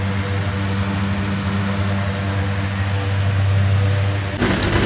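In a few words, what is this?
hum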